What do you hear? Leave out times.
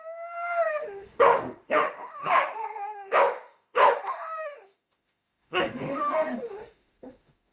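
A husky and a boxer puppy barking and howling at each other in play: short, sharp barks mixed with longer howling calls that rise and fall in pitch.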